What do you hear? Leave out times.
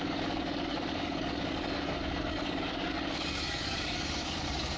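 Homemade table circular sawmill running continuously, its engine running steadily while the large blade rips a mahogany log lengthwise into boards.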